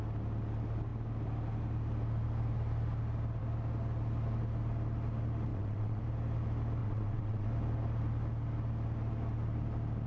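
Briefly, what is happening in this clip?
Cessna 170's six-cylinder engine and propeller droning steadily in flight, heard from inside the cabin.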